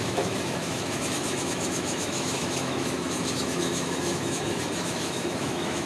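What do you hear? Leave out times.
Steady workshop machine noise with a low hum and a fast, faint clatter, under a few light knocks of cast-iron sewing machine bodies being lifted and handled.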